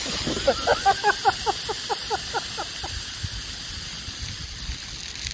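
Coke and Mentos geyser erupting: a sudden loud hiss of soda spraying from the bottle, fading steadily. The sound comes from the explosive release of carbon dioxide from the soda. About half a second in, a rapid run of short pitched notes sounds over the hiss for about two seconds.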